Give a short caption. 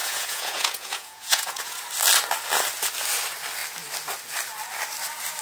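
Disposable dog diaper's plastic backing crinkling and rustling as it is handled and its tape tabs pressed shut.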